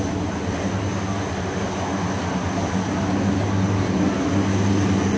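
Lockheed C-130J Hercules' four Rolls-Royce AE 2100 turboprops running on the ground with the ramp down for unloading: a steady low propeller drone with a thin high whine above it, growing a little louder near the end.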